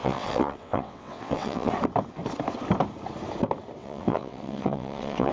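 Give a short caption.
Alpine slide sled running down its track: a steady rumble of the sled riding the trough, broken by frequent irregular knocks and clatters.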